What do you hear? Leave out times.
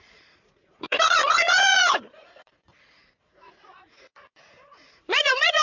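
Loud shouts across a football pitch.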